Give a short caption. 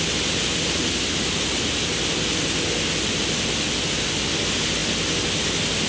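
A Sea Ray Sundancer cruiser running at speed: the steady drone of its MerCruiser 7.4 inboard engine under the loud rushing and churning of the wake water at the stern.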